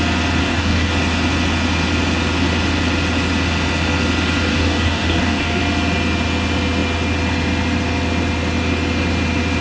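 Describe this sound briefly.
Duramax V8 turbodiesel of a 2005 Chevrolet C5500 service truck idling steadily, with a steady whine of several tones from the truck's Tiger service crane running over the engine hum.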